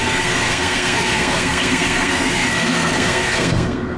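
Water running from a tap in a steady hiss while hands are washed, shut off abruptly shortly before the end.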